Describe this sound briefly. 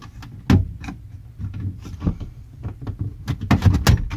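Plastic trim-removal tools prying the dashboard radio bezel of a 2015 Kia Soul, with irregular sharp clicks and snaps of plastic as the retaining clips are worked loose.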